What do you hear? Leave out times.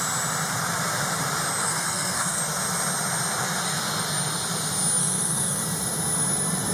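Sikorsky S-61N helicopter's twin turboshaft engines running steadily with a high turbine whine.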